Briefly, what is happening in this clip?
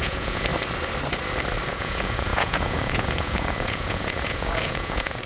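Motor scooter riding along a road: heavy wind rumble on the microphone over the scooter's engine and tyre noise, with scattered short knocks and rattles.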